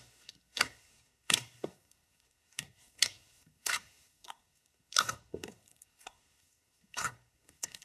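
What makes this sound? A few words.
slime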